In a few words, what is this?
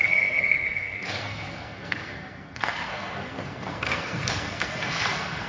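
whistle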